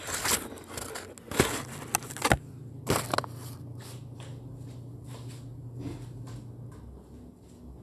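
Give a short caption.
Handling noise.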